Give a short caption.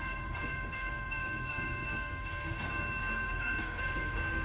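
A grade-crossing bell rings steadily while a slow freight train carrying a loaded Schnabel heavy-load car rolls past with a low rumble from its wheels.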